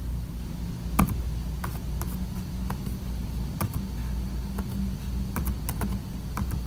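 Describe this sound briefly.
Laptop keyboard typing, faint.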